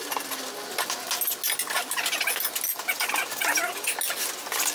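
Car tyre being forced onto a wheel rim by hand: irregular clicks and knocks from the rubber and rim, with a few short squeaks of rubber.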